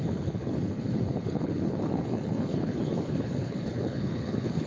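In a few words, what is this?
turboprop aircraft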